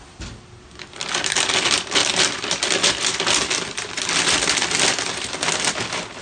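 Clear plastic vacuum storage bag crinkling and rustling as folded pillowcases are stuffed into it by hand, starting about a second in and going on as a dense crackle.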